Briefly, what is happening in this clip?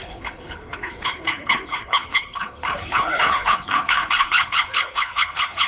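Eagles calling.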